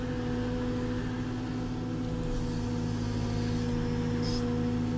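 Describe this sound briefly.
Caterpillar 432F2 backhoe loader's diesel engine running under load while the backhoe arm digs, heard from inside the cab.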